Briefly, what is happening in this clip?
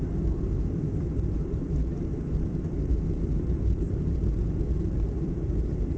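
Steady low rumble inside the cabin of a Boeing 737 taxiing after landing: its jet engines running at low power and the airframe rolling along the taxiway.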